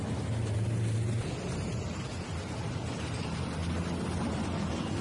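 Road traffic noise: a coach passing close by with a low engine hum that swells briefly about half a second in, over the steady rush of other passing vehicles.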